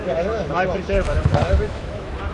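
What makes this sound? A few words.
football kick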